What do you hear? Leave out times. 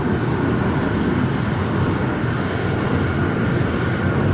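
Bell 429 helicopter running on the ground during start-up, its twin turboshaft engines and turning main rotor making a steady noise with a low rotor chop.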